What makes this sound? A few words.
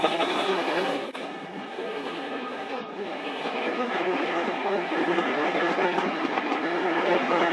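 steam train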